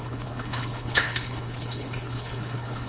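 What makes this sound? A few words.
frying egg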